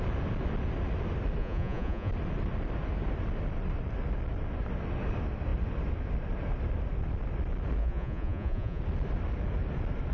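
Steady wind rush on the microphone of a 2008 Honda Nighthawk 250 motorcycle cruising at about 50, with the bike's engine and road noise underneath.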